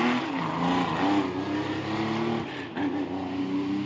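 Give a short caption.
Rally car engine revving hard, its pitch climbing and dropping again several times as it is driven through a corner and up the gears.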